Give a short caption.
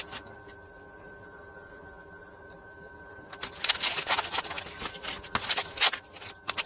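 Thin plastic wrapper crinkling and tearing as a Miniverse capsule's packaging is pulled open by hand, in a few spells of sharp crackling with quiet pauses between.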